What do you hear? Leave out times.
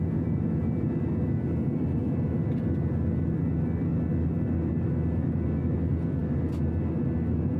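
Jet airliner cabin noise in cruise, heard inside the cabin at a window seat beside the engine: a loud, constant rumble with a few faint steady high tones above it.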